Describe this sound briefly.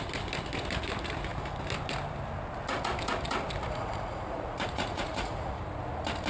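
Paintball markers firing in short, rapid, irregular strings of sharp pops.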